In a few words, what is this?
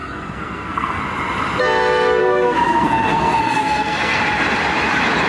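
passenger train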